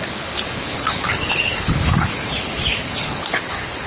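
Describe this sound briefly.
A steady high insect drone with birds chirping.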